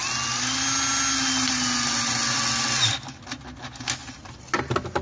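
Cordless drill-driver running under load for about three seconds as it drives a screw into a drawer front, a steady whine that winds down as it stops. A sharp click follows about a second later.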